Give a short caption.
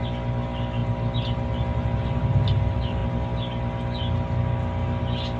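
Steady mechanical hum with several fixed tones over a low rush, dotted with short high blips.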